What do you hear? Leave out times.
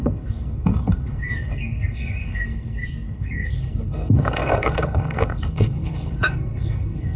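Sliced carrots and other vegetables being dropped into a large plastic jar and bowls being handled: scattered knocks and clatters, a handful in all. Small birds chirp in short bursts.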